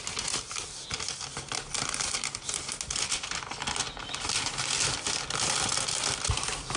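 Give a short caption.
Hands handling paper cards, envelopes and clear plastic sleeves on a wooden desk: rustling, crinkling and small taps.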